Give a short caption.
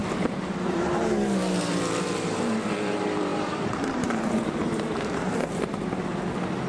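IMSA race cars going past one after another at speed, each engine note sliding down in pitch as it passes.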